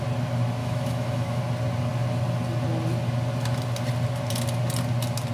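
Steady low mechanical hum from a kitchen appliance or fan. About three and a half seconds in, a cooking utensil clicks and knocks several times against the stainless steel pot.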